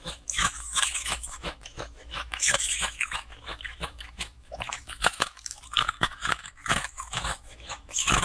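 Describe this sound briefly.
Biting and chewing chunks of freezer frost: crisp, crackly crunches in a dense run.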